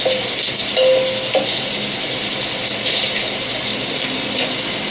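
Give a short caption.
A few light clicks and knocks.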